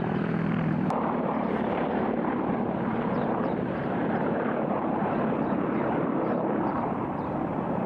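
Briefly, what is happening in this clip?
Russian military attack helicopters (Mi-24, Ka-52, Mi-28N) flying past, giving a loud, steady rotor and turbine noise with a held low drone.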